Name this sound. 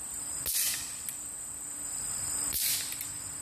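BB gun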